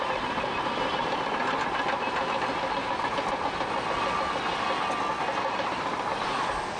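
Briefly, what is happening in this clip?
Bulldozer running steadily, its diesel engine and tracks working.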